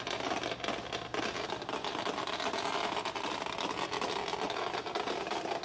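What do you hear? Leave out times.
Caster wheels of a wooden engine dolly rolling over a concrete floor under a Honda B18C engine, with a continuous clatter of rattles and clicks. A steady low hum runs underneath.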